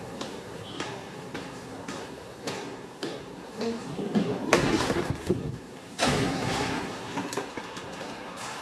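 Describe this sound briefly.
Elevator doors being opened and closed at the landing: a run of clicks and clunks.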